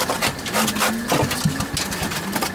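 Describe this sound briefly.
A large cardboard box being unpacked by hand, with foam packing pieces and cardboard scraping, rustling and knocking in irregular clicks and bumps.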